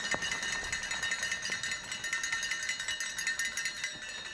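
Spectators' hand-held cowbells shaken without pause, a fast, continuous clanging ring.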